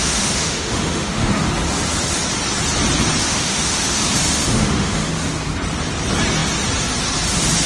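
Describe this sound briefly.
Hexagonal gabion wire-mesh weaving machine running.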